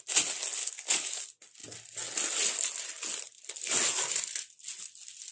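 Clear plastic packaging film crinkling in irregular bursts as it is handled and pulled open from around a leather document folder.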